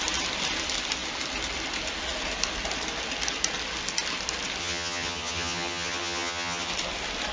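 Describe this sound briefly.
N gauge model locomotive and wagons running along the track: a fine, rain-like rattle of many small clicks from wheels on the rails.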